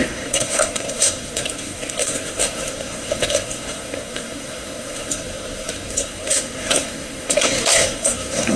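Small, irregular clicks and taps of a dash gauge's plastic housing and wiring connectors being handled and taken apart, with a louder cluster of clicks about seven and a half seconds in.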